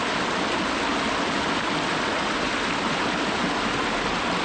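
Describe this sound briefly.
Ancaster Creek rushing and splashing over rocks below Sherman Falls, a steady noise of running water.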